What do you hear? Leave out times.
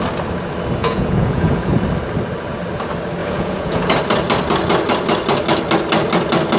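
Volvo EC380DL excavator's hydraulic breaker hammering rock in rapid, evenly spaced blows, in three bursts.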